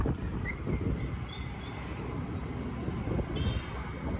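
Wind buffeting the phone's microphone, with road and engine noise, on a ride on a two-wheeler through town traffic.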